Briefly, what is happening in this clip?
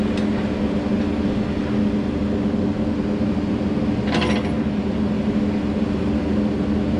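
2013 Case 580N backhoe loader's diesel engine running steadily under hydraulic load while the backhoe boom and bucket are worked.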